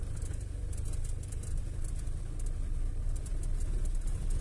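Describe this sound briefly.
Vehicle driving slowly through a flooded, icy meadow, heard from inside the cab: a steady low rumble of engine and tyres with a dense, constant crackle on top.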